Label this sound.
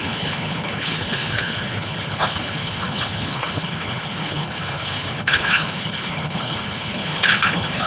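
rooster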